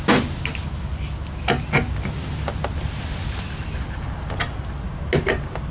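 Small irregular clicks and ticks, about seven, from a screwdriver turning the mounting screws of a Thermalright Peerless Assassin 120 CPU cooler down onto its motherboard bracket.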